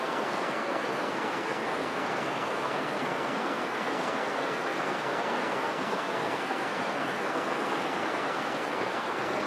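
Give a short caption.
Waterfall plunging into its pool and a stream rushing down over rocks below it: a steady, unbroken rush of water.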